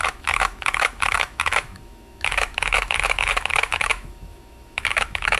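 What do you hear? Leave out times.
Fast typing on a custom 65% mechanical keyboard with lubed Neapolitan tactile switches, a brass plate and PBT keycaps.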